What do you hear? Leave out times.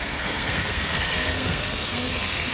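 Steam locomotive 3801, a streamlined C38 class 4-6-2 Pacific, approaching along the line.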